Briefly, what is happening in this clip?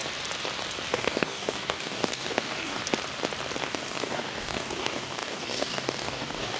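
Heavy rain falling on a city street.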